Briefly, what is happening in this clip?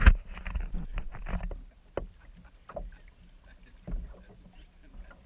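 Handling noise on a kayak-mounted action camera: an arm and hand brushing and knocking against the camera and the plastic kayak.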